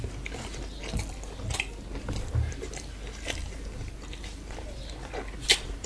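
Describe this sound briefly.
A person eating rice and mutton curry by hand: wet chewing and lip smacks, with fingers mixing rice against a steel plate. It comes as irregular sharp clicks and smacks.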